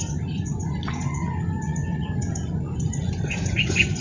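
Wild birds calling in the background: a few drawn-out whistles about a second in and a quick run of three chirps near the end. Underneath is a steady high thin tone and low rumbling ambient noise.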